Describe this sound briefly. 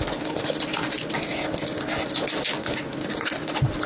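Close-up eating sounds of fried fish being chewed.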